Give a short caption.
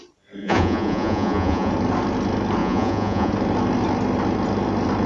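Arçelik 3340SJ front-loading washing machine turning its drum in a wash tumble with a wet, heavy load.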